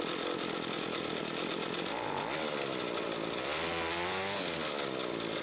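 Ryobi ES30 string trimmer's two-stroke engine running steadily, its speed rising and falling a little in the middle. It is slow to respond to throttle, which the owner takes as the main fuel mixture being set too lean.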